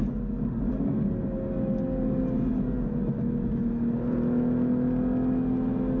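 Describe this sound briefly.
Toyota Supra's turbocharged 3.0-litre inline-six engine being driven, its note rising and falling with the throttle.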